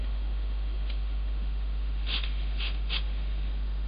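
Steady low electrical hum with a few short soft clicks, three of them close together a little past two seconds in, from a computer mouse being clicked while dragging a CAD sketch.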